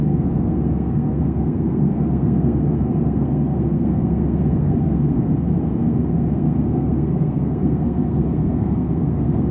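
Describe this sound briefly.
Steady, loud cabin noise of an airliner in flight, a deep even rumble.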